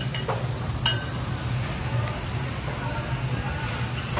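Food sizzling on a teppanyaki griddle, an even hiss over a steady low hum, with one sharp clink about a second in.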